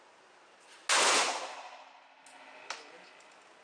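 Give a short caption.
Gunshots in an indoor shooting range.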